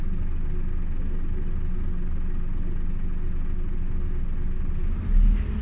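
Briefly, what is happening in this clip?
Scania OmniLink CK270UB city bus heard from inside the cabin: a steady low engine hum.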